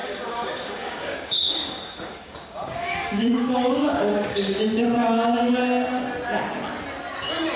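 A basketball bouncing on a sports hall floor during a youth game, with young voices calling out. The calls are long, drawn-out and loud from about three to six seconds in. A short high squeak comes about a second in.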